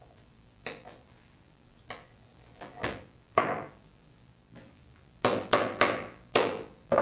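Knocks and taps of wooden knife-handle scales, a metal tool and the knife being picked up and set down on a wooden workbench while the handle is fitted. The knocks are sparse at first, with a sharp one about three and a half seconds in, then a quick run of loud knocks near the end.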